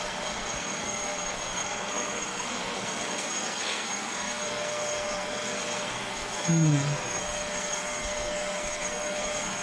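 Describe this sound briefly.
Vacuum cleaner running steadily with a faint whine.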